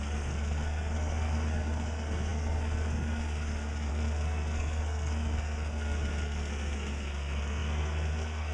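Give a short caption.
Antique circular sawmill running.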